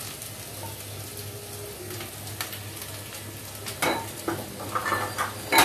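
A spoon scraping and clinking against a kadhai of poha on the stove: a few sharp knocks with a brief metallic ring from about four seconds in, loudest near the end. Before that there is only a faint steady hiss.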